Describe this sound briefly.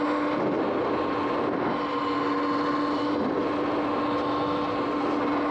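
Sur-Ron X electric dirt bike's motor whining at a steady pitch while cruising, over a steady hiss of tyres on wet road and wind.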